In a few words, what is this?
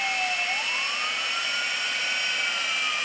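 jet engine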